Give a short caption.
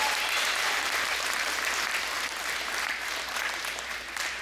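Audience applauding and cheering for an indoor percussion ensemble as it is announced.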